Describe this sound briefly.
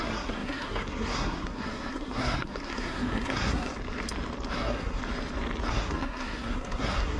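A 2017 Kona Honzo hardtail mountain bike rolling fast over a dirt trail: steady tyre and trail noise with frequent knocks and rattles from the bike as it runs over bumps.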